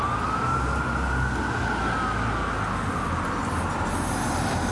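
Fire truck siren in a slow wail, rising and then falling over a few seconds, with the next rise starting near the end. Low traffic and truck engine rumble underneath.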